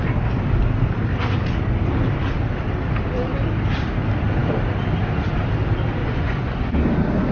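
Steady outdoor background noise: a low rumble of road traffic.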